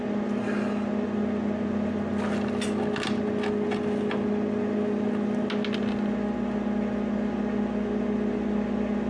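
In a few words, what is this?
welding arc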